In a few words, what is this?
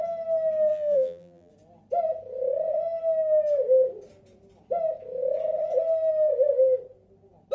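ringneck dove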